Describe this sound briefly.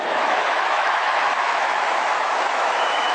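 Tennis rally on a grass court.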